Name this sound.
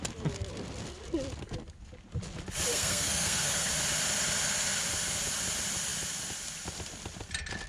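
balloon burner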